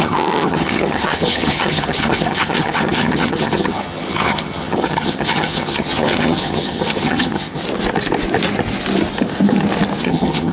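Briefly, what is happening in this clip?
Fingers rubbing and scraping at an iced-over camera lens, close to the microphone: an irregular run of small clicks and scratchy rubbing.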